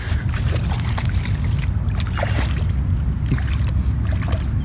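A puppy splashing and pawing through a shallow muddy puddle, with scattered small splashes over a steady low rumble.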